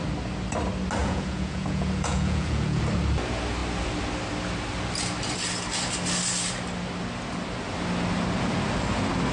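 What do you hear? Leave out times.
Heavy cleaver chopping the husk off a fresh green coconut on a wooden chopping block: a long run of sharp, irregular chops.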